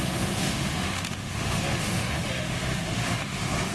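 Motocross dirt bike engines running hard at racing revs, their pitch rising and falling as the riders open and close the throttle.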